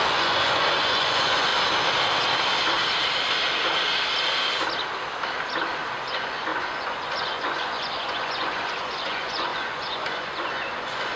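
Passenger train hauled by the BR 42 2-10-0 steam locomotive CFL 5519 running across a river bridge: a steady rumble that fades, its hiss dropping away suddenly about four and a half seconds in. Quieter running follows, with short, irregular high chirps.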